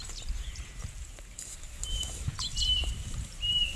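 Cow cropping and chewing dry grass close by: a run of soft tearing and crunching sounds. From about halfway through, a bird calls with short, repeated high whistled notes.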